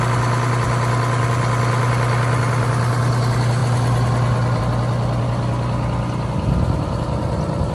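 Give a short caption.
Detroit Diesel two-stroke bus engine running at idle with a steady low drone and a pulsing beat.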